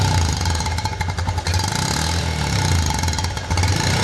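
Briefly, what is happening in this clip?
Honda Livo's single-cylinder four-stroke motorcycle engine, its muffler fitted with a homemade insert to give a deep, bass-heavy Royal Enfield Bullet-style exhaust note, revved up and back down several times from idle.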